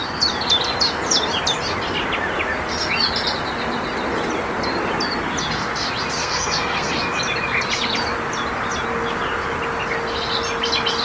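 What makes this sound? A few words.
bird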